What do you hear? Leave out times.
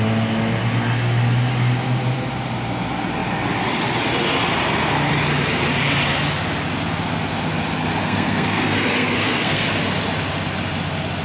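Heavy diesel truck engines labouring on a steep climb: a steady low engine drone.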